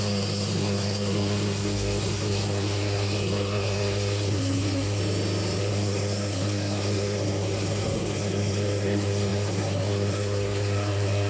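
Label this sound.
sawmill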